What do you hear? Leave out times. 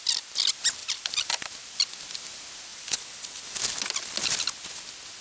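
Light clicks, crackles and rustles of hunting gear being handled: straps and a vest adjusted by hand, in two clusters.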